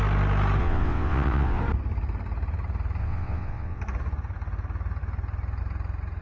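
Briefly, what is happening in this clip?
Swaraj 735 FE tractor's diesel engine running hard, its pitch rising and falling, as the rear wheels spin in soft sand.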